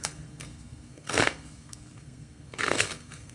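A deck of tarot cards being shuffled by hand: two short swishes about a second and a half apart, after a few light clicks of the cards.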